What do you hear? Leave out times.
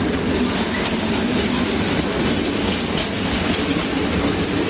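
Long freight train of hopper wagons rolling past close by: a steady, loud rumble of steel wheels running on the track.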